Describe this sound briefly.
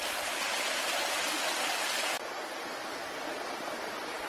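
Rocky stream rushing over small cascades: a steady, fairly loud rush of water, with a few faint clicks.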